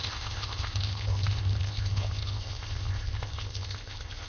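Water spraying and pattering down in droplets, a steady hiss dotted with small drip ticks, over a low steady hum.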